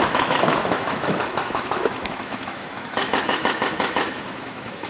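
Paintball markers firing rapid strings of shots: a string at the start, then another quick volley about three seconds in.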